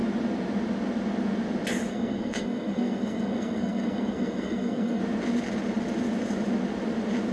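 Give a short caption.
Steady electrical hum of a TIG welding machine standing by, its arc not yet struck.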